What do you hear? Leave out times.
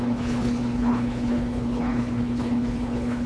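A steady mechanical hum at one even pitch over a low drone, with faint brief soft noises now and then.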